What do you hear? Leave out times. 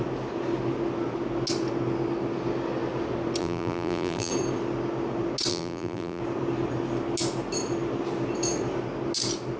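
Two thin metal rods clinking and tapping together close to the ear, about ten irregular sharp clicks.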